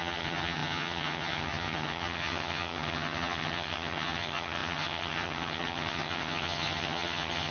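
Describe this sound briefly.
Water cascading down an artificial rock fountain and splashing into its pond, a steady rushing.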